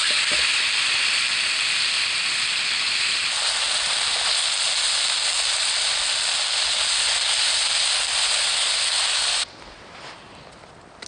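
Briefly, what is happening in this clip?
Wood campfire crackling and popping while food cooks in a skillet over the flames.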